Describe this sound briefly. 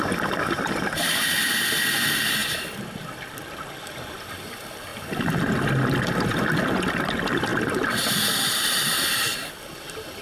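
Scuba diver breathing through an open-circuit regulator underwater: a hissing inhale.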